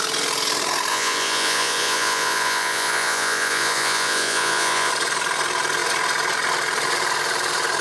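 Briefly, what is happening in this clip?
Hegner fret saw (scroll saw) running at a fairly high speed, its reciprocating blade cutting a curved line through a thin wooden board.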